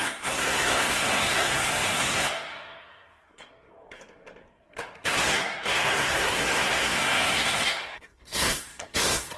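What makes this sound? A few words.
impact wrench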